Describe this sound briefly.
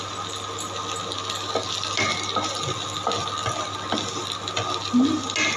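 Wooden spatula stirring and scraping beaten egg into onion-tomato masala in a non-stick kadai, over a low sizzle, with scattered light knocks of the spatula on the pan and one sharper knock late on.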